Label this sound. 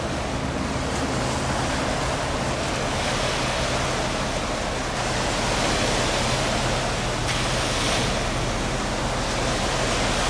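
wind and waves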